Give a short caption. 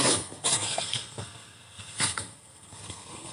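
Monocled cobra hissing in about six short, sharp bursts.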